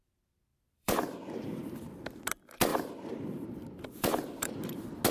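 Gunshots on a rifle range: a string of sharp reports starting about half a second in, four loud ones a second or two apart with fainter ones between, over a steady background hiss.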